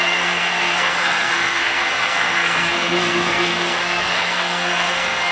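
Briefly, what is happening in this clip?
Handheld stick blender running steadily, immersed in a bowl of raw cold-process soap batter (lye solution, oils and fragrance) to blend it toward trace.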